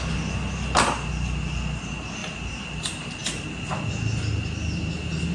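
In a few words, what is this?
cricket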